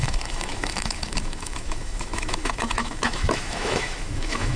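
Scattered light clicks and crinkles from handling a small plastic water bottle and a foil freeze-dried meal pouch as cold water is poured in.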